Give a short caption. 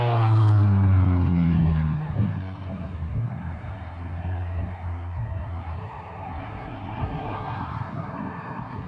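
Steady outdoor background noise, with an engine passing by.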